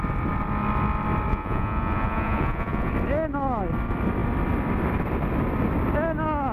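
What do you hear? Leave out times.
Honda CB600F Hornet's inline-four engine with an Atalla 4x1 exhaust, running at highway cruising speed under heavy wind noise.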